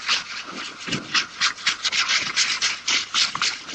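Wet 400-grit sandpaper rubbed in small circles over the primer coat of a 3D-printed helmet: a quick, even scratching rhythm of about five strokes a second.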